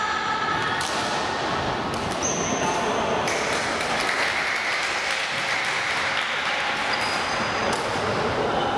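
Badminton rally: a few sharp racket strikes on the shuttlecock a second or more apart, with short high squeaks of shoes on the wooden court, over the steady hubbub of a reverberant sports hall.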